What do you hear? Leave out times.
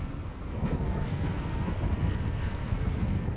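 Wind rushing and buffeting over the microphone of a paraglider in flight, a steady rough noise heaviest in the low end.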